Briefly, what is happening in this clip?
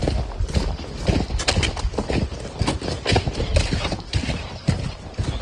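Footsteps walking over a path laid with landscape fabric and wooden boards, a steady run of irregular knocks.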